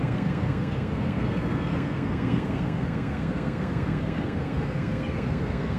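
Steady rumble of interstate traffic heard from inside a parked car, with a few faint bird chirps in the first half.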